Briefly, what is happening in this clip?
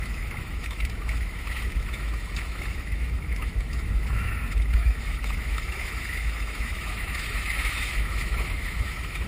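Water splashing and rushing along the hull of an Eddyline Raven sea kayak in choppy, wind-driven waves, with strong wind rumbling on the microphone and paddle strokes in the water.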